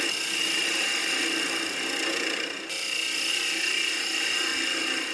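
Wood lathe running while a gouge cuts the inside of a spinning green fir goblet cup: a steady motor hum with the continuous scraping hiss of the tool shaving the wood.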